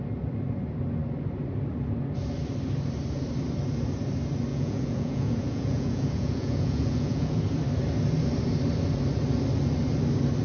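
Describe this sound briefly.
Compressed-air spray gun hissing steadily as it sprays 2K primer.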